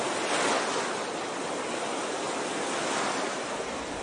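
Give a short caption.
Surf washing in.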